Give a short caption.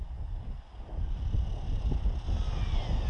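Wind gusting on the microphone, an unsteady low rumble that swells and fades.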